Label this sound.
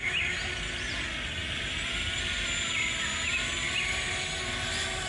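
RC excavator motor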